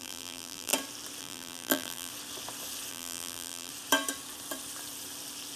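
Steaks sizzling steadily in butter in a stainless steel skillet as they are spoon-basted, the metal spoon clinking against the pan several times.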